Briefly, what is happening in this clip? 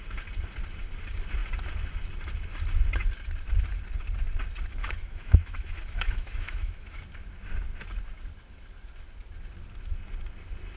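Wind buffeting the microphone of a helmet camera on a fast mountain-bike descent, with the rattle of a YT Capra Pro's tyres, chain and suspension over a rocky dirt trail and scattered sharp knocks from hits.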